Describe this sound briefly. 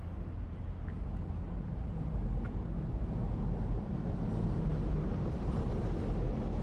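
City street traffic.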